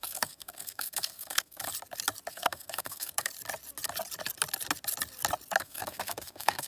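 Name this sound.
stirring spoon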